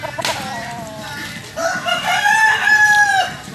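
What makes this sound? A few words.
rooster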